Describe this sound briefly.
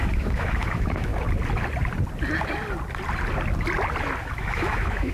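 Wind buffeting the microphone as a steady low rumble, with faint voices in the background now and then.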